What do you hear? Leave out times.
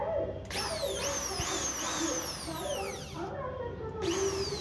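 Planet Power EID-700 13 mm electric drill run in short trigger bursts.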